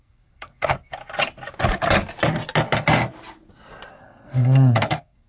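Clatter and sharp clicks from the aluminium cover of a Wandel & Goltermann radio-link receiver module being worked loose and lifted off, a quick run of metallic clicks lasting about two and a half seconds. Near the end a man gives a short hummed exclamation.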